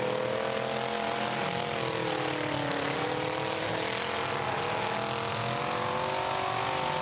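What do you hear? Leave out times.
V8 engines of several demolition derby cars revving hard, their pitch rising and falling again and again.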